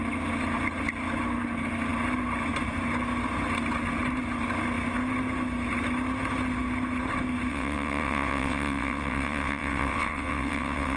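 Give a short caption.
Off-road race truck's engine running hard at high, fairly steady revs as it drives flat out on a dirt track, with a constant rushing noise underneath.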